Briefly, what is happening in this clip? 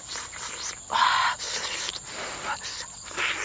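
A woman eating roasted fish.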